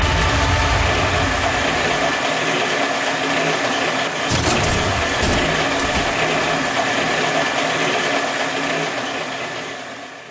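A steady, engine-like hum with a faint high tone, broken by two short knocks about halfway through, fading out at the end.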